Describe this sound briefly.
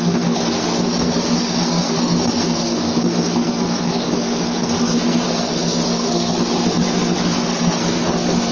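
Overhead flux-cored arc welding: the arc crackling and spitting with irregular sharp pops, over a loud steady low machinery hum.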